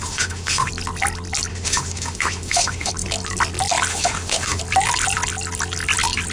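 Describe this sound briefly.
Water splashing and dripping.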